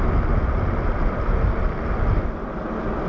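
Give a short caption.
Electric bike on the move: wind buffeting the microphone and tyres running on asphalt, with a steady electric whine from the hub motor running under it.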